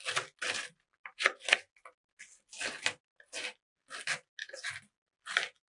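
Kitchen knife chopping Kinder Bueno wafer bars on a plastic cutting board: short, crisp crunches of the wafer breaking, about two a second at an irregular pace.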